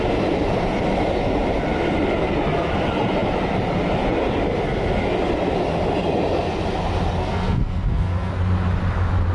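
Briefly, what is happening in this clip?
Steam-hauled passenger train, led by Bulleid Battle of Britain class Pacific 34067 Tangmere, passing at speed close to the platform.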